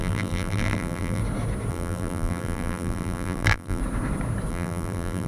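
Steady low rumble with a few faint knocks and scrapes, and one sharp, loud click a little past three seconds in, followed by a brief dropout.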